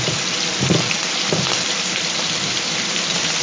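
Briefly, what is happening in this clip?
Pork pieces frying in hot oil in a pan: a steady sizzle with scattered crackles and pops.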